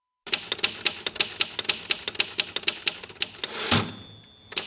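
Manual typewriter typing: a rapid run of sharp keystroke clacks starting half a second in, about six or seven a second. About four seconds in there is a heavier clunk and a short ring.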